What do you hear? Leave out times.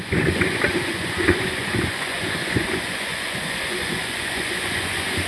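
Mountain bike rolling over a rocky, root-strewn forest trail, the bike clattering and knocking over bumps a few times.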